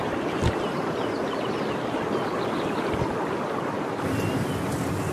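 Soft, steady lapping and rippling of river water around a swimming crocodile, with one faint knock about half a second in. About four seconds in it changes to open outdoor ambience with a few short, high chirps.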